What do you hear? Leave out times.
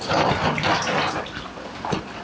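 Water sloshing and splashing in a plastic bucket as a pair of jeans is dunked and lifted out.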